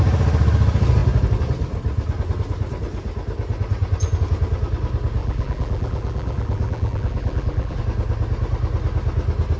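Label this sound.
motorcycle engine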